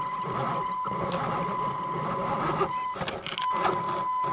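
Electric drive motor and gears of an RC truck whining steadily at one pitch over a low hum, heard from a camera riding on the truck. Past the middle the whine breaks off briefly among clicks and scraping, then comes back.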